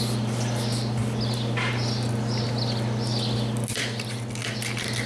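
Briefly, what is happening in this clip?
Kitchen knife cutting through an eel's neck and backbone on a stone countertop.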